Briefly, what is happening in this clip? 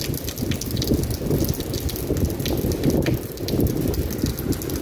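Rain falling close to the microphone: many irregular drop ticks over a low, uneven rumble.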